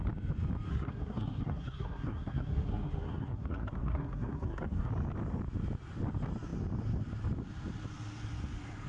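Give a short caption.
Ultraviolette F77 electric motorcycle on the move: a loud, steady rush of wind and road noise, with a faint whine that rises in pitch a few times.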